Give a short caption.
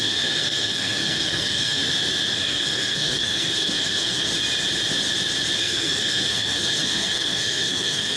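Steady, high-pitched chorus of insects droning without a break, with a few faint short higher notes dotted through it.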